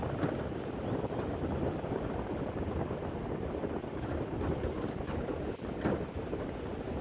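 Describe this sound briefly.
Wind buffeting the microphone over the steady rumble of a bakkie (pickup truck) driving on a rough dirt road, heard from the open back of the truck, with scattered knocks from the bumpy track.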